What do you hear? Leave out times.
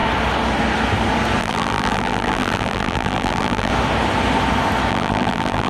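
Steady engine-like running noise: an even rumble and hiss with a faint constant hum.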